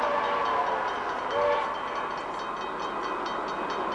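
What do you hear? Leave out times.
NZR J class steam locomotive J1211 working its excursion train past, a steady heavy rumble of engine and carriages on the rails.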